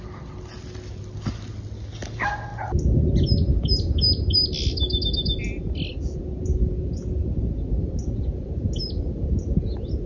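Songbirds chirping: a run of short, high chips and a brief rapid trill. Under them is a steady low rumble that starts about two and a half seconds in.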